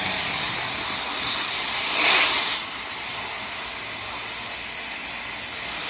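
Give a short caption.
Plastic vacuum storage bag crinkling as it is handled.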